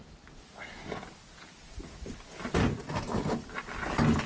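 Sharp metallic knocks and clanks from work on a sprayer's rinse-tank hose clamps with a cordless drill. The first comes about two and a half seconds in, then a few lighter ones, then two loud ones close together near the end.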